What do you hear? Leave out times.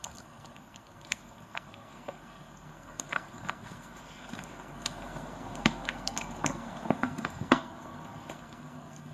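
Pot of bitter leaf soup simmering, with palm oil just added.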